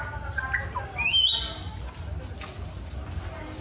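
A bird gives one loud, high squawk about a second in that rises in pitch and then holds briefly, over the chatter of people's voices.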